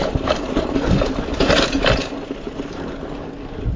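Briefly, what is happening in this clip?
Mountain bike rolling along a dirt singletrack.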